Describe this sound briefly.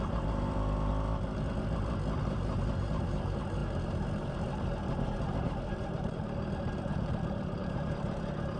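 Two-stroke motorized bicycle engine running under way through an expansion pipe with a silencer.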